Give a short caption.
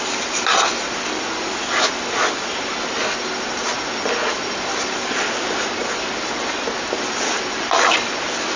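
Paintbrush brushing and dabbing glue over paper-covered cardboard, with soft scratchy strokes and a few scattered light taps.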